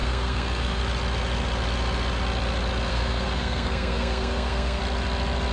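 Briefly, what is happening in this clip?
Farmall tractor engine running loud and steady under heavy load as it pulls a weight-transfer sled.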